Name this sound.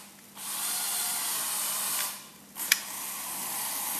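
toy car motor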